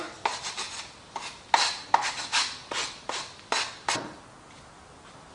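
Sandpaper rubbed by hand along the edges of a cut wood board in a dozen or so short strokes, knocking off the flaking, splintered edges. The strokes stop a little after three and a half seconds in.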